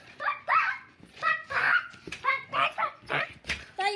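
A young girl imitating a chicken: a run of short clucking calls, about two a second.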